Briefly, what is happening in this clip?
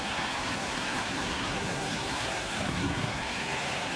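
Heavy storm surf breaking and washing in, with strong wind rumbling on the microphone; a steady, even noise with no sharp events.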